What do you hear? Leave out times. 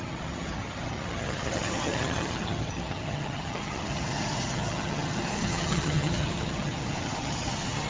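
Road traffic going past close by.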